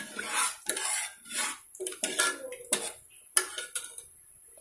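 A spoon stirring dal in an aluminium pressure cooker, scraping and knocking against the pot in a run of irregular strokes that stop about four seconds in.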